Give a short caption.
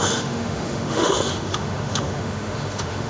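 A person slurping and chewing chicken noodles close to the microphone, with light clicks of a metal fork and spoon against a bowl.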